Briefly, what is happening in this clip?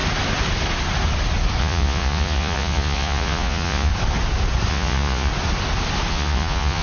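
Compact diesel tractor engine running as the tractor drives along a gravel driveway.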